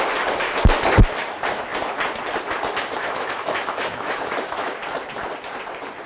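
Audience applauding, the clapping gradually dying away. About half a second in there are two loud thumps close together.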